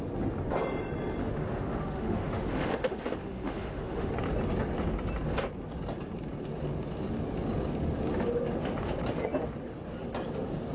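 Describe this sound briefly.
Lisbon tram heard from on board as it runs over its street rails: a steady rumble of wheels and motor.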